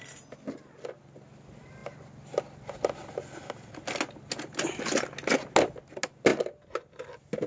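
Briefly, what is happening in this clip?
Clicks, taps and small rattles of hard plastic and metal parts of a car fuel pump module being handled and prised apart, coming in clusters, over a steady low hum.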